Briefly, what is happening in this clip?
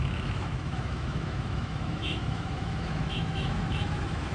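Street traffic noise: vehicle engines running and passing in a steady rumble.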